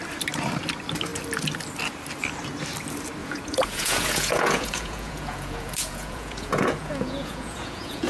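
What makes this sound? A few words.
pouring water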